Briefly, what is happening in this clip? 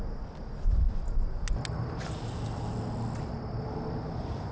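Baitcasting reel being cranked on a lure retrieve, with scattered sharp clicks and knocks of rod and kayak handling.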